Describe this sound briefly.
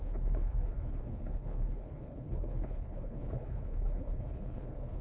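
Jeep Renegade driving on a dirt road: a steady rumble of engine and tyres on the unpaved surface.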